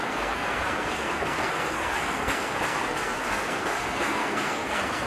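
Steel wheels of a freight train of BTPN tank wagons rolling steadily past, with clicks over the rail joints and a faint high wheel squeal on the curve.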